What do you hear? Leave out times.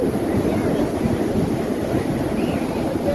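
Surf washing steadily onto the beach, a continuous rushing wash with faint voices in the background.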